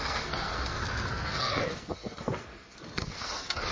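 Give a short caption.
Wind buffeting a body-worn camera's microphone while a mountain bike rolls over dirt, with a few sharp clicks and knocks.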